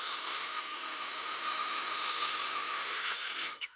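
Circular saw cutting through the top of a treated wooden fence post, loud and steady; the cut ends about three and a half seconds in and the motor winds down, followed by a short clunk.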